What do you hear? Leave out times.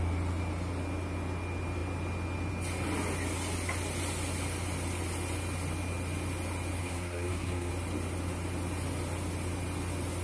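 Truck-mounted borewell drilling rig and its air compressor running.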